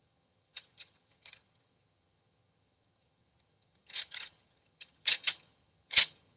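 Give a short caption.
A 3x3 speed cube being turned fast by hand: its plastic layers clack in rapid runs of clicks, in bursts separated by short pauses.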